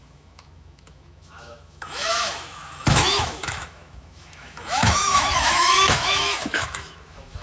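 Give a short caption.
Steady rushing noise of pond water.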